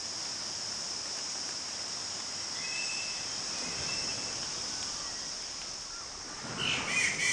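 Dawn nature ambience: a steady high-pitched insect drone, like cicadas, with a couple of short bird chirps about halfway through. Near the end a bird starts calling rapidly, several calls a second.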